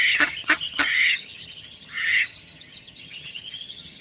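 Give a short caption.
Live hen decoy duck quacking.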